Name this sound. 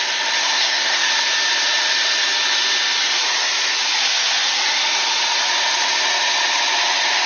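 hair dryer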